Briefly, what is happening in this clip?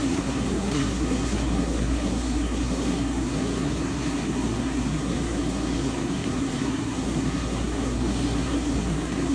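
2007 Mori Seiki DuraVertical 5060 vertical machining centre running a program, its spindle turning a ball end mill at about 3000 rpm: a steady mechanical hum with several steady pitched tones over a low rumble.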